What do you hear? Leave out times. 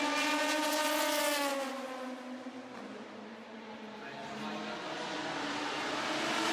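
Endurance race cars passing at speed one after another, loud each time a car goes by. Each engine note falls in pitch as the car passes, with steps of gear changes between passes.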